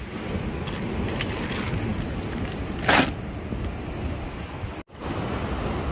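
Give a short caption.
Wind buffeting the microphone, a steady low rumble.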